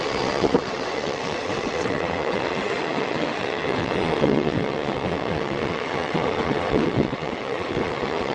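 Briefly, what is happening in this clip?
EMD WDP-4 diesel locomotive running past close by.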